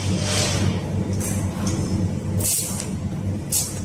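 Arc welder tacking titanium strips to a titanium tube frame: four short hissing bursts, one weld after another, over a low steady hum.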